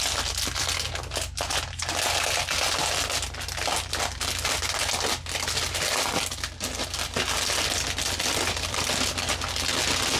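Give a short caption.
Clear plastic packaging crinkling in irregular bursts as a wrapped roll of small bagged diamond-painting drills is unwrapped by hand.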